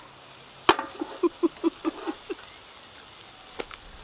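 A sharp metal clack as a frying pan is set down on an electric hot plate, followed by a quick run of about eight short bursts of laughter. A fainter click comes near the end.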